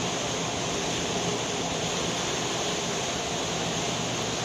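Steady drone of the filming boat's engine under a continuous rush of wind and water, with a low even hum and no breaks.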